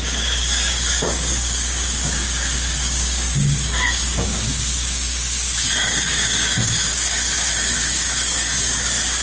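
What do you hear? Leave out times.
Spray foam gun hissing steadily as open cell foam insulation is sprayed onto the underside of a roof deck, with a steady low hum beneath and a few dull knocks.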